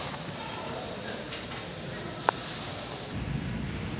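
Steady indoor background noise with a few brief sharp clicks, the loudest about two and a half seconds in, and a low rumble near the end.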